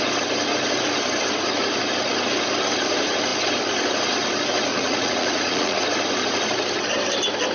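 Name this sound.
lathe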